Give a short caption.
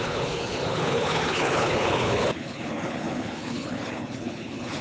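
Gas burner torch flame burning steadily against a cattle head, singeing off the hair and scorching the skin.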